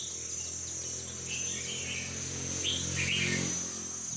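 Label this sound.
bulbul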